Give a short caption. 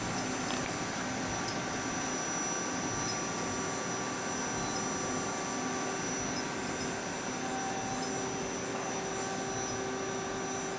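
Okuma & Howa ACT-35 CNC lathe running a programmed cycle, smooth and quiet.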